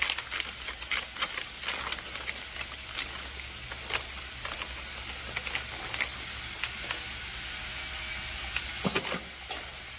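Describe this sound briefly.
Nylon vacuum bag crinkling and crackling as it is handled around aluminium cylinders, over a steady low hum.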